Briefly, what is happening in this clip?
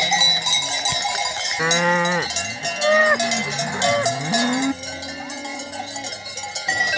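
Many cowbells clanging and ringing without a break on a herd of cattle walking down a road.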